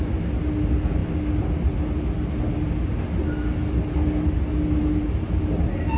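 Escalator running: a steady rumble of the moving steps with a constant hum from the drive.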